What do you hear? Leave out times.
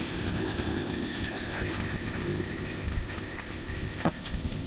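Oil sizzling and boiling on the casing of an overheated, stopped Briggs & Stratton Quantum lawnmower engine, a steady faint hiss.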